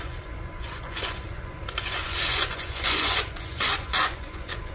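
D2 steel pocketknife blade slicing thin magazine paper in a sharpness test: several short, faint rasping cuts, most of them in the second half.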